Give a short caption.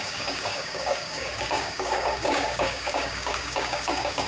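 Wooden spatula stirring and scraping a thick tomato masala in a steel pot, with irregular knocks and clacks as it hits the pot's sides and bottom.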